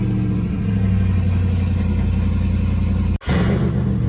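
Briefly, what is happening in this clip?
Ram 1500 Hemi V8 with a Greene Racing-tuned HPT camshaft and long-tube headers cold-starting: a short beep.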